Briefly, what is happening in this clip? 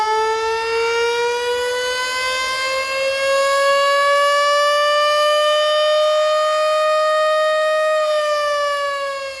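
Rooftop outdoor siren activated for a fill-in call, sounding a slow wail.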